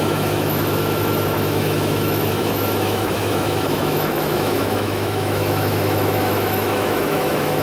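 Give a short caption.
Tour boat's engine running steadily under way, a continuous low drone over the rush of water churned up in its wake.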